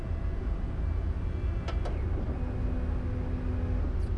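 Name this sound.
pistol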